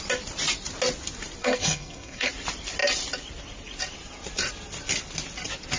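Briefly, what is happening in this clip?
A dog scrabbling and digging in loose dirt with its paws and sniffing at a hole.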